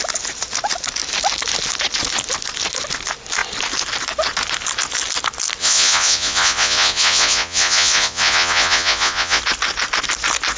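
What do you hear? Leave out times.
Two guinea pigs chewing and tearing crisp lettuce leaves right at the microphone: a dense, irregular run of small crunches and leaf tearing.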